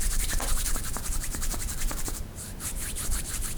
Sound effects > Human sounds and actions
Hands and Clothes
Rubbing my hands at different speeds and from diverse distances. Then, lifting and dropping my arms, you can hear my clothes as I move. Recorded with a Zoom H4n.
clothing, foley, hands